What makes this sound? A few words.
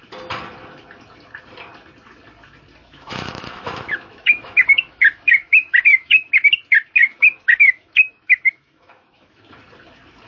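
bulbul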